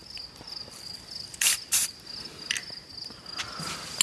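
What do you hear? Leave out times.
Aerosol spray-paint can hissing in short, quick bursts, about nine of them, several in close pairs. Crickets chirp steadily underneath.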